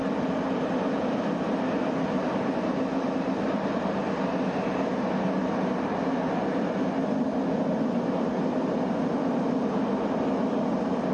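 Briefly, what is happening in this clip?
Saitama Railway subway train running through the tunnel, heard from inside the front car: a steady rumble of wheels and traction motors.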